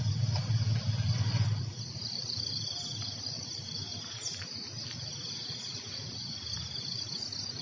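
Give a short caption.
Insects trilling.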